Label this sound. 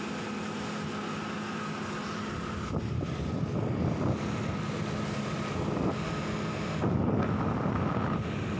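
truck engine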